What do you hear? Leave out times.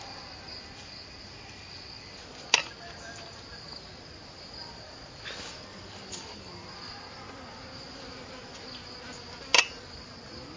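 Insects chirring steadily at a high pitch.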